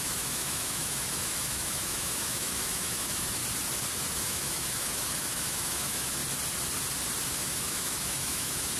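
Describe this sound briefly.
Steady rushing roar of a waterfall plunging into a pool, with water churning around nearby rocks.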